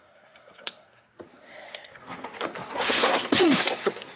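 Footsteps crunching through dry leaf litter and brush, twigs cracking and snapping, as a person pushes through a briar thicket. It starts sparse and gets dense and loud after about two seconds.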